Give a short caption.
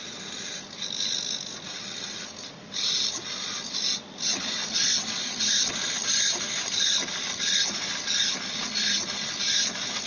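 Small motors of a homemade hexapod robot whirring as its metal legs step, the whir pulsing in time with the gait.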